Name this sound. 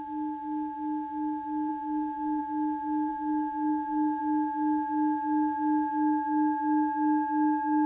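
singing bowl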